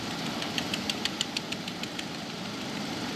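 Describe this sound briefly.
JCB backhoe loader's diesel engine running steadily as it works its backhoe arm.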